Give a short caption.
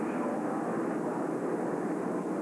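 A field of NASCAR Winston Cup stock cars with V8 engines at full throttle on a restart, many engines running together, their pitch rising and falling as the cars go by.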